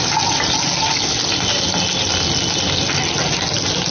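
Cumin, mustard seeds and shahi jeera sizzling and crackling in hot oil in a pan: a tadka tempering. A spatula stirs them, clicking against the pan a couple of times in the first second.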